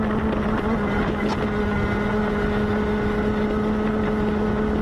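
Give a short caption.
Rotax Senior MAX kart's 125 cc single-cylinder two-stroke engine at racing speed, heard onboard.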